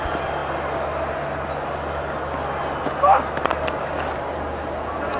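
A cricket bat strikes the ball once with a sharp crack about three seconds in, over the steady hum of a stadium. A short shout comes just before it.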